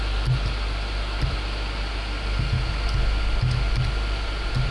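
A few sparse computer keyboard keystrokes over a steady background hiss and low hum.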